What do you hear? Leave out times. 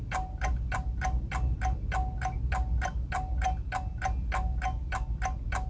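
Ticking of a Seiko Corona Bi-Tone hand-wound mechanical alarm clock: its escapement runs in a rapid, perfectly even tick-tock, each tick with a slight metallic ring.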